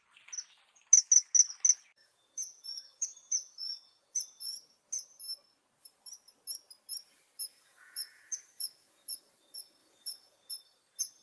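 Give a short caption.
A kingfisher calling.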